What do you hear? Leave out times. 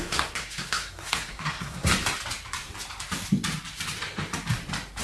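Yorkshire terrier scrabbling about at the edge of a blanket-covered bed: an irregular run of scratching and rustling with sharp clicks.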